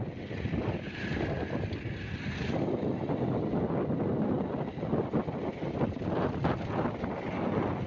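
Wind buffeting the microphone on a moving motorbike, with riding noise underneath. About half a second in, a steady high tone sounds for roughly two seconds.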